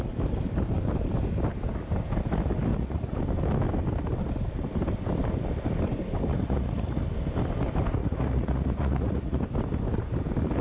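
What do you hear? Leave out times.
Loud, steady wind buffeting the microphone of a camera on a moving motorcycle.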